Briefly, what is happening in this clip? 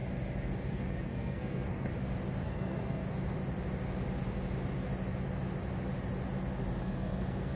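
Stationary diesel passenger train idling: a steady low engine hum.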